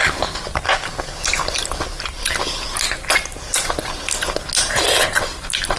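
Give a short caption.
Close-miked eating of mutton curry and rice by hand: wet chewing and mouth noises with many small clicks, and fingers working the curried rice and meat.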